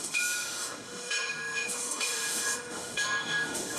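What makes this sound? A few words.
steam locomotive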